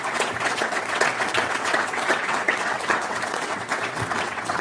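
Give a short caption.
Audience applauding in a lecture hall.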